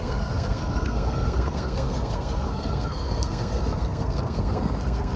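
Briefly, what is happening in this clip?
Electric drive motor and gearbox of an Amewi Gallop 2 RC crawler whining as it drives over soil and climbs a dirt slope, with a faint steady high whine running under the noise.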